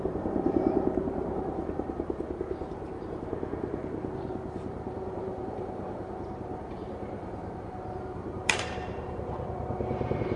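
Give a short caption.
A motor running with a fast, even pulse.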